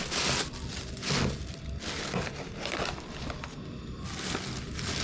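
Thin black plastic carrier bags rustling and crinkling in irregular bursts as a hand rummages in them, with one sharp click a little over two seconds in.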